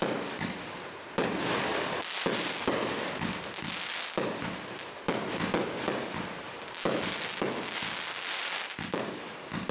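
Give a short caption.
A 30 mm, 120-shot consumer firework cake (Chain Reaction FC30120-1) firing in sequence.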